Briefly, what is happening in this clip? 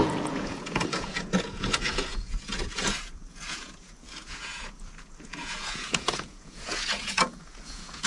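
Kayak paddle strokes: the paddle blades dipping and pulling through the creek water, with water trickling off them between strokes, and a few sharp knocks.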